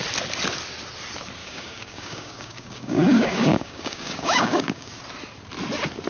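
Zippers on a nylon backpack pulled in several short strokes, the loudest a little past halfway, with the rustle of the pack being handled.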